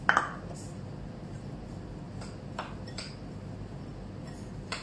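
A spoon clinking against a glass mixing bowl while stirring a dry, crumbly oat batter: a sharp double clink about a third of a second in, then a few lighter taps.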